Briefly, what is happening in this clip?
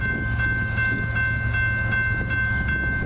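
Diesel locomotive horn on an approaching Norfolk Southern loaded train.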